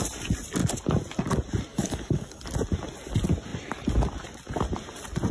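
Footsteps of a person walking in boots over dry, rocky dirt and leaf litter, at a steady pace of about two to three steps a second.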